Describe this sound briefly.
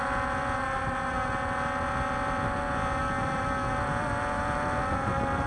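Walkera Scout X4 quadcopter's four brushless motors and propellers whining steadily in flight, heard from the onboard camera, over a low rushing noise.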